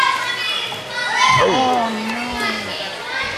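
Children's voices chattering and calling out over one another in a gym hall, loudest about one and a half seconds in.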